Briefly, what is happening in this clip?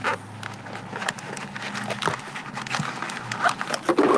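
Footsteps on pavement: scattered short steps and clicks.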